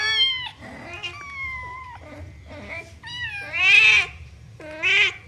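Kitten meowing repeatedly in high-pitched calls, loudest about four seconds in.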